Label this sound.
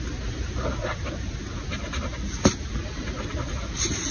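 pencil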